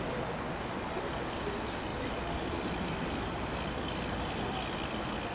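Steady rumble of a motor yacht's engine running under way, mixed with the rush of its wake on the water.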